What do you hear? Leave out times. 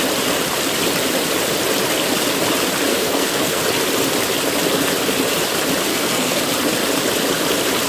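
Stream water rushing steadily.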